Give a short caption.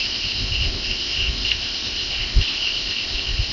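Insects chirring steadily in a dense chorus at two high pitches.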